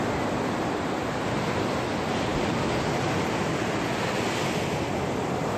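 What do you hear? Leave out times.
Sea surf breaking and washing up a sandy beach.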